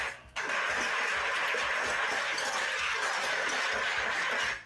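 Wire whisk beaten fast through buttermilk brine in a plastic bowl: a steady, rapid rattle and slosh of wire against plastic and liquid, breaking off briefly about half a second in and stopping shortly before the end. It is the brine being stirred so the salt and pepper spread through it, whipping the buttermilk to a froth.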